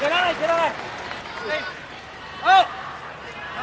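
Men's voices shouting short, drawn-out calls across a hushed wrestling arena, with a few separate shouts and the loudest about three-quarters of the way through.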